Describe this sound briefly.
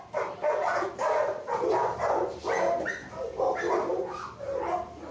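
Dogs barking in shelter kennels, rapid barks running into one another almost without a break.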